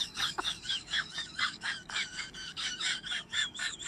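Hen squawking in quick repeated high-pitched calls, about five a second, over a high wavering tone.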